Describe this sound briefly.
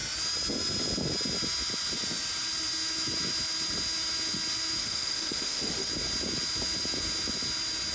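Cordless M18 drill boring a 1/8-inch hole through the steel bus roof at slow speed under heavy pressure.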